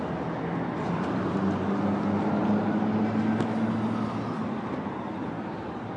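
Steady city traffic noise, with a vehicle engine growing louder and fading again about halfway through. A brief sharp click near the end.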